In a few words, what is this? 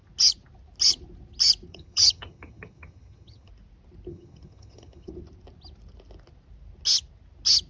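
parrot chick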